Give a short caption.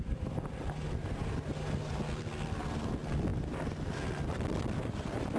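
Firefighting helicopter with a slung water bucket flying past close by, its engine and rotor running steadily under heavy wind buffeting on the microphone.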